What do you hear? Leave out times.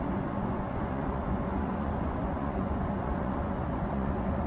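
Steady cabin noise of a Boeing 777-300ER in cruise: the rush of air along the fuselage over the hum of its GE90 engines, with a low steady drone.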